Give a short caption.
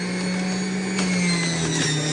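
Celery being juiced in a centrifugal juicer: the motor runs with a steady whine.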